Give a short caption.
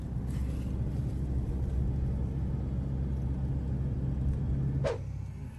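Car engine and road rumble heard from inside the cabin while driving, loud and steady.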